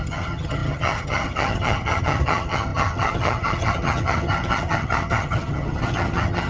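Sound-unit steam chuffs from a battery-powered, radio-controlled 32 mm gauge model of the Ffestiniog 0-4-0 'Prince': a quick, even beat of simulated exhaust beats as it hauls its coaches. A low rumble builds underneath from about halfway.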